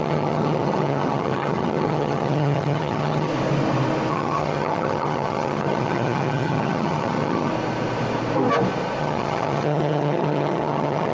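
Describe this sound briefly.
Stryker eight-wheeled armoured vehicle running on the move, heard from inside the crew compartment as a steady rumble and rattle.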